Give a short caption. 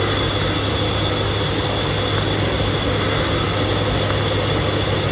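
A CNC lathe making a finish-turning pass, its spindle and drives giving a steady machine hum with faint high whines.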